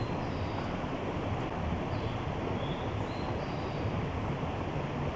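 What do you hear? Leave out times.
Creek water rushing steadily over rocks.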